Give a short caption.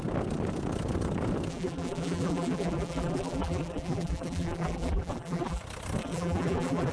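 The engine of a 1955 Fordson County crawler tractor runs steadily at low revs as the crawler moves slowly, its sound swelling and dipping a little.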